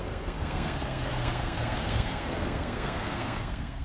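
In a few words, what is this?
SUV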